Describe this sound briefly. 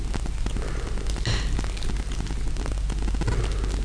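Metal teaspoon scooping a sticky mixture of banana pieces and hazelnut tahini from a plate into small glass cups.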